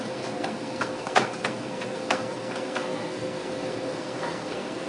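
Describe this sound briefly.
Ragdoll kittens playing: scattered, irregular light taps and clicks from their paws on the wooden floor and cat tree.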